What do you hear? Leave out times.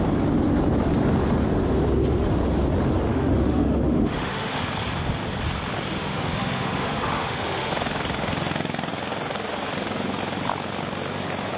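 Sikorsky CH-53K King Stallion heavy-lift helicopter hovering close by, its three turboshaft engines and rotor downwash making a loud, steady din.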